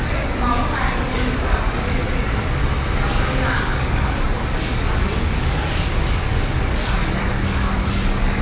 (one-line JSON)
{"title": "XinLu Park, Taipei City - Park entrance", "date": "2014-04-27 10:40:00", "description": "Birds singing, The woman's voice chat, Traffic Sound, Dogs barking\nSony PCM D50+ Soundman OKM II", "latitude": "25.07", "longitude": "121.53", "altitude": "14", "timezone": "Asia/Taipei"}